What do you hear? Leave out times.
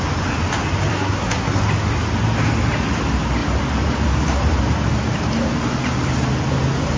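Steady low rumble of urban road traffic, with a few faint light ticks over it.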